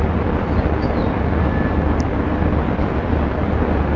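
Steady low rumble and hiss of background ambience, with a faint click about two seconds in.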